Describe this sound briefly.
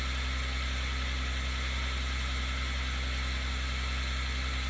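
A vehicle engine idling steadily, a loud, deep hum that doesn't change.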